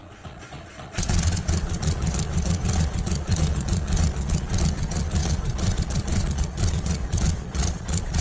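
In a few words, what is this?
helicopter engine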